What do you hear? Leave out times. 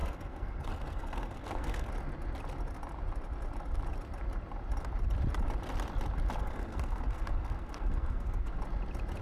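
Wind buffeting the microphone and road noise while riding an electric scooter, a steady deep rumble broken by knocks and rattles from bumps in the road.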